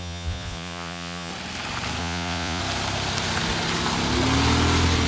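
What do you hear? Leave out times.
Toyota Corolla sedan's engine idling steadily.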